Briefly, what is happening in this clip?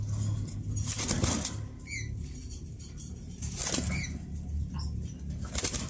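Indian ringneck parakeets giving short, harsh screeching calls, about eight of them spread out, some in quick pairs, over a faint low hum.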